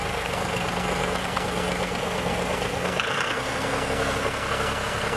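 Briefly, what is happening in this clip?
2008 John Deere 5203 tractor's diesel engine idling steadily.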